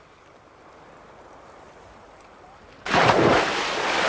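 A person jumping from a boat into river water: a faint steady background, then a sudden loud splash about three seconds in, with the water churning for a second or two as it fades.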